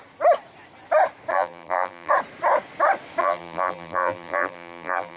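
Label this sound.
dog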